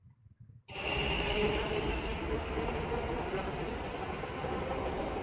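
Metro train running along a station platform: a steady running noise with a faint whine and hum, starting about a second in.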